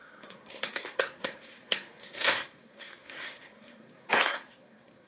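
Clear plastic and cardboard lure packaging crackling and clicking as it is pried open and a crankbait is worked out of it, with two louder rustles about two and four seconds in.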